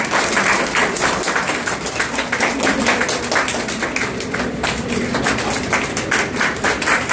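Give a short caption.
A small group of people clapping their hands, a dense, uneven patter of claps that keeps going.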